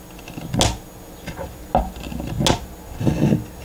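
Magnets and metal pieces clacking together. There are three sharp clacks about a second apart, then softer knocks near the end.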